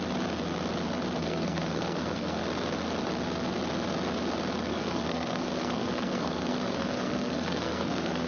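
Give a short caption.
Cabin noise of a Cessna 152 in flight: its four-cylinder Lycoming engine and propeller droning steadily under a broad rush of wind.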